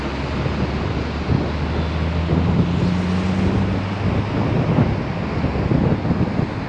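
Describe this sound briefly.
Car driving on a road, its engine running with a steady low drone over tyre and wind noise.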